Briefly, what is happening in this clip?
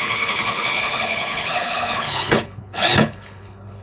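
Cordless drill-driver running steadily as it drives a wood screw into a wooden board.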